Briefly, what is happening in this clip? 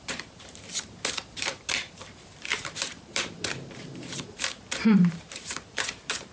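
A deck of tarot cards being shuffled by hand.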